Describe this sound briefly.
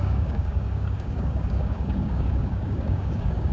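Steady low rumble of wind buffeting the microphone and a fishing boat's engine running at sea.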